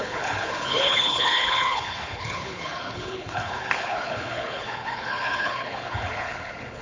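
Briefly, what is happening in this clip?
Volleyball play on a hardwood gym floor: many short sneaker squeaks, the slaps of the ball being hit, and voices echoing in the hall.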